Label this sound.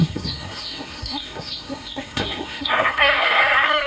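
rooster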